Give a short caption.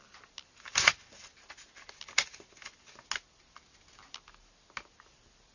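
A sheet of origami paper being folded and creased by hand: faint rustling broken by scattered sharp paper crackles.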